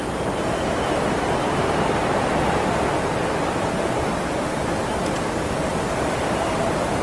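Wind blowing steadily, a constant rushing noise that neither gusts nor breaks.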